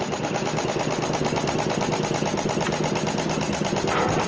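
Small single-acting model steam engine running on compressed air, ticking over with rapid, even exhaust beats as it drives a model pump jack.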